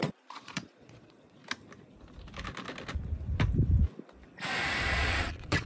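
Plastic clicks and knocks as the clear bin of a Dyson Gen5 Detect cordless vacuum is released and emptied of fine dirt, with a short rushing hiss about two-thirds through.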